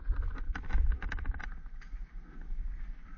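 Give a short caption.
Mountain bike descending a dirt forest singletrack: tyres running over dirt and roots, with many sharp rattles and knocks from the bike over rough ground. A constant low rumble from the ride's vibration and wind runs underneath.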